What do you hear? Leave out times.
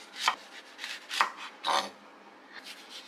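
Chef's knife slicing through a crisp, firm-fleshed melon onto a wooden cutting board.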